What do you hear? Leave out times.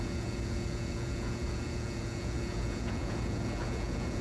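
R46 subway train pulling into an underground station.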